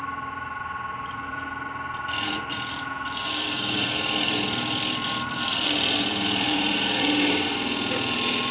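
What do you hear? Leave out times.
A wood lathe runs with a steady motor hum while a bowl gouge cuts the outside of a dry spalted birch bowl blank.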